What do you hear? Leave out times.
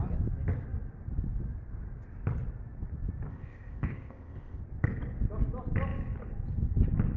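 A basketball bouncing on a paved court during a pickup game: irregular sharp bounces throughout.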